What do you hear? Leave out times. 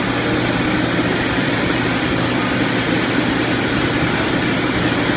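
Powered-up Sharp ST-40 CNC lathe running without cutting, its chuck spinning: a steady machine hum.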